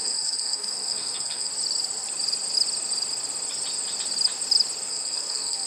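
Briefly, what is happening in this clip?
Insects trilling steadily in the vegetation, a continuous high-pitched shrill in two layers, one higher than the other.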